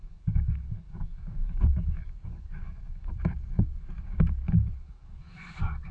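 Rustling and irregular knocks of parachute gear and the nylon reserve canopy being handled close to the microphone, over a low rumble, with the sharpest knock about four and a half seconds in and a brief hiss near the end.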